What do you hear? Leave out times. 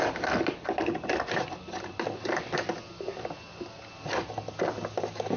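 Plastic clicks, knocks and rattles from hand-refitting the condenser dryer's water-level float assembly into its plastic base housing, coming in irregular clusters.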